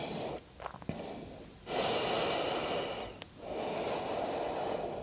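A woman breathing close to the microphone: a short breath at the start, then two long, slow breaths.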